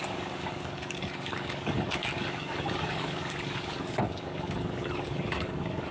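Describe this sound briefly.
A small fishing boat's engine running steadily under way.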